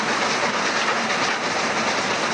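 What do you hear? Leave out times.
LNER A3 Pacific steam locomotive 60103 Flying Scotsman running along the line, heard from its own footplate: a steady, unbroken din of the engine working and the wheels on the rails.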